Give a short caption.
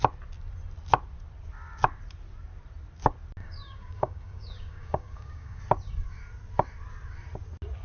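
Kitchen knife chopping banana flower florets on a wooden cutting board.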